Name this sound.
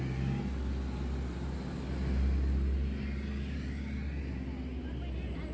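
pickup truck engine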